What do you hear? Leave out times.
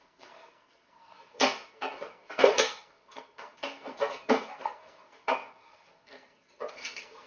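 Metal gym equipment clanking and rattling as it is handled, with irregular sharp knocks of metal on metal.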